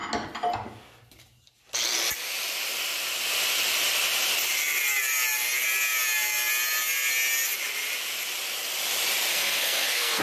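Handling clatter, then about two seconds in an angle grinder starts with a sudden onset and cuts through a small metal strip clamped in a bench vise, trimming off the excess length of a homemade brake line clip. The grinder's whine dips and recovers in pitch as the disc bites into the metal.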